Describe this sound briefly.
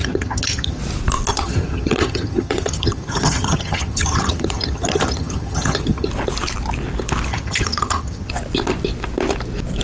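Close-miked biting, crunching and chewing of edible fake-nail decorations, with sharp crunches coming at irregular intervals throughout.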